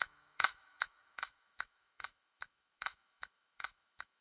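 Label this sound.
clock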